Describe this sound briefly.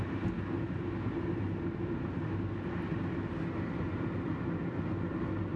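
A car driving at highway speed, heard from inside the cabin.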